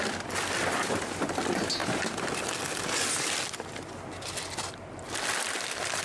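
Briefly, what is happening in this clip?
Trash being rummaged through in a dumpster.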